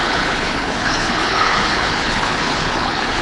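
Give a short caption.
Steady background noise of a large hall with faint, indistinct voices in the distance, and a few small clicks.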